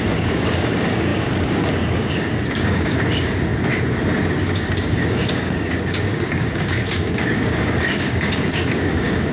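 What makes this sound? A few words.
hail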